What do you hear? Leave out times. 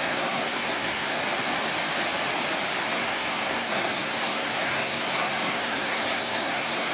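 Water from a wide multi-tiered waterfall pouring over rock ledges into a pool: a loud, steady rushing hiss that does not change.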